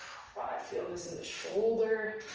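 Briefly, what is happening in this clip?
A man breathing hard with effort while pressing dumbbells.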